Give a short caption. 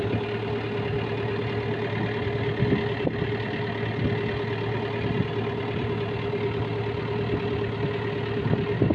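Kubota DC70 Plus combine harvester running steadily under load while cutting and threshing rice: a constant engine and machinery drone with a steady hum.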